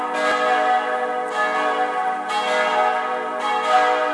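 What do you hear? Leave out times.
Several church bells ringing together in a full peal, their swinging strikes overlapping continuously.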